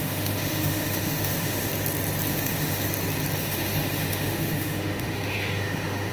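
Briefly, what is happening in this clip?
Oil sizzling steadily in a frying pan.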